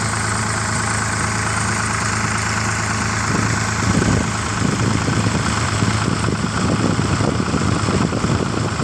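Passenger ferry boat's engine running steadily with a constant low hum. From about three seconds in, gusts of wind buffet the microphone in irregular low rumbles over it.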